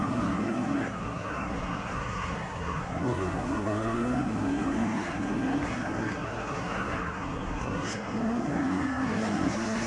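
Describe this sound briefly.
Yamaha YZ250 single-cylinder two-stroke motocross engine, heard on board, revving hard and backing off again and again. The pitch rises with each pull on the throttle and drops as the rider shuts off for turns.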